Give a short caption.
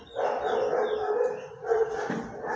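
Several shelter dogs barking, their barks overlapping almost without pause.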